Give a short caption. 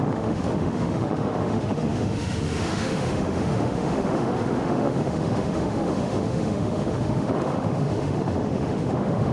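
Wind noise buffeting a motorcycle rider's headset microphone while riding in traffic: a loud, steady rumble.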